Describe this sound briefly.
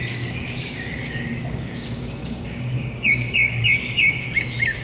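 Ambient creature sounds.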